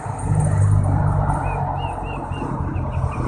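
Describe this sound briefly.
Road traffic passing below.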